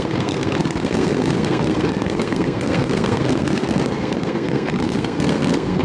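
Fireworks display going off continuously: many sharp bangs and pops a second, overlapping into an unbroken barrage.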